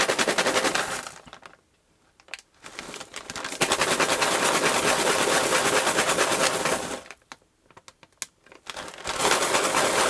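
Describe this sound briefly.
Dozens of plastic SKCM Blue Alps switch stems rattling inside a Ziploc bag as it is shaken to spread a thin film of lube over them.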